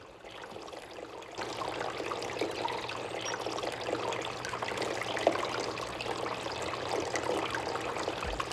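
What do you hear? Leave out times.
Small pump-fed indoor waterfall running.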